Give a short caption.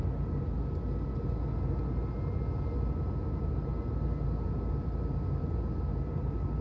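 Airbus A319-100 cabin noise on descent toward landing, heard from a window seat over the wing. A steady, deep rumble of the jet engines and airflow runs throughout.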